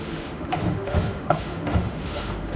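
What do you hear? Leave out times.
A spatula stirring and scraping cumin and sesame seeds in melted ghee in a frying pan, in irregular short strokes with light clicks.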